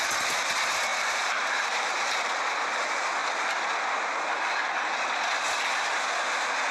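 Steady mechanical noise with a faint rattle of a heavy truck and low-loader trailer rolling slowly over a ferry's steel loading ramp.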